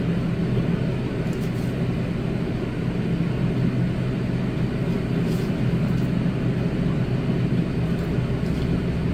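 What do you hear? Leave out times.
A steady low mechanical hum with a rumble underneath that swells and fades, and a few faint ticks now and then.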